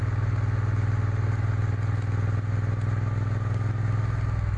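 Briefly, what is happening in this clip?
Triumph Bonneville T120 parallel-twin engine running steadily under way.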